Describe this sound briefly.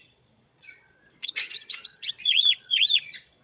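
Oriental magpie-robin singing: bursts of quick repeated chirps in varied phrases.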